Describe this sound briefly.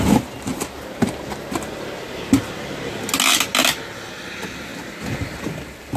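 Packing tape being pulled off a handheld tape dispenser onto a cardboard box, a harsh ripping screech.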